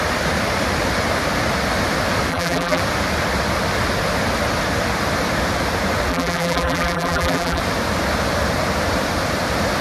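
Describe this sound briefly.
Benham Falls on the Deschutes River, heard from its base: whitewater rushing in a loud, steady, unbroken wash that never changes in level.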